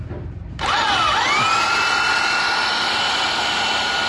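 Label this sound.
impact wrench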